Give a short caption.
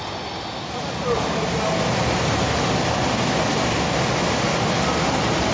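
Steady noise of packaging machinery running on a plant floor as it converts printed plastic wrapper film.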